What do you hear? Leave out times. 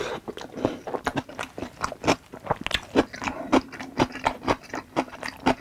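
Close-miked chewing and wet mouth clicks from eating chewy spicy rice cakes (tteokbokki), with crunchy bites of pickled radish.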